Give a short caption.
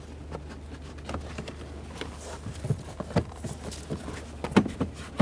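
Plastic lower dash trim panel of a Honda Accord being pushed and tapped into place by hand.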